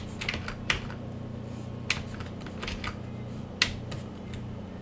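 Computer keyboard keys clicking: about a dozen sharp taps at an uneven pace, over a low steady hum.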